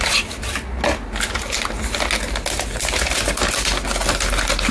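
A cardboard box being opened and a replacement phone screen-and-housing slid out of its plastic wrap: a run of irregular clicks, scrapes and crinkly rustles.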